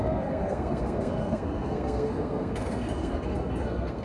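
Ambience of a railway station concourse at the ticket gates: a steady low rumble filling the hall, with a faint thin tone or two in the second half.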